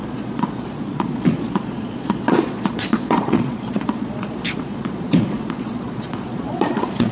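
Tennis ball struck by rackets and bouncing on the court: sharp, irregular knocks a second or two apart, faint at first and louder from about two seconds in.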